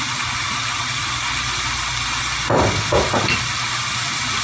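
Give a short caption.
Food sizzling steadily in a frying pan on a gas stove.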